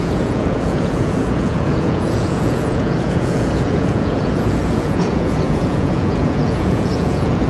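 Steady rumbling wind noise buffeting the microphone of a handheld phone carried through a crowd.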